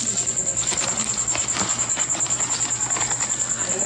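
Light clicks and rustles of a dynamic microphone and its coiled cable being handled in a cardboard box. Under them runs a steady high-pitched pulsing whine and a low hum.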